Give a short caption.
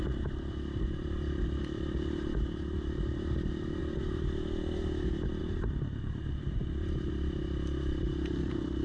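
Dirt bike engine running under way on a dirt trail, the revs dropping and picking up again several times as the throttle is worked. Scattered clatter comes from the bike over the rough ground.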